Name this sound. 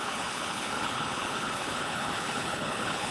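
gas torch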